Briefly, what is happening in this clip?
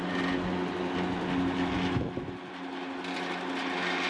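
Panasonic FV-40AFU 16-inch industrial exhaust fan running steadily: a motor hum under a rush of air through its open shutter louvers.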